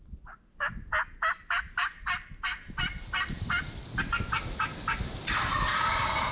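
A hunter's turkey call sounding a quick, evenly spaced series of about eight loud notes, then fainter notes. About five and a half seconds in, a wild turkey gobbler answers with a gobble.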